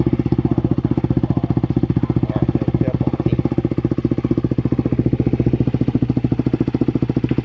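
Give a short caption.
Kawasaki Z250SL single-cylinder engine running through an aftermarket full exhaust system with a fake Akrapovic carbon muffler, its dB-killer baffle left out. It idles steadily.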